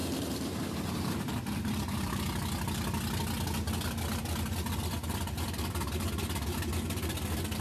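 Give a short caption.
1969 Chevelle's engine running steadily and loudly with an even firing pulse.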